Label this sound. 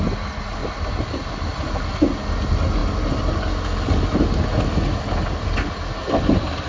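heavy machinery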